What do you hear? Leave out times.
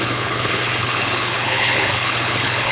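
Electric hand mixer running at low speed, its beaters whisking instant pudding mix into milk in a bowl.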